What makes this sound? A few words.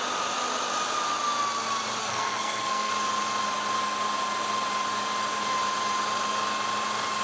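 electric drill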